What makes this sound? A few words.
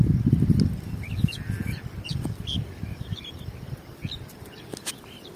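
bird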